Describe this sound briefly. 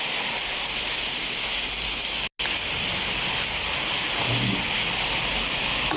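Heavy rain pouring down, a steady dense hiss.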